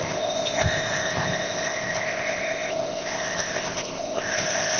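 Electric hydraulic pump of a 1/12-scale RC Liebherr 636 track loader whining steadily, with the higher whine of its electric drive motors switching on and off as it creeps forward. Near the end a rising crackle as the loader pushes into dry leaves.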